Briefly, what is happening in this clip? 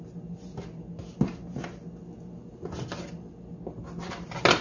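Plastic dough scraper knocking and scraping on the countertop as bread dough is cut into portions, with soft thuds as pieces are set down: irregular sharp knocks.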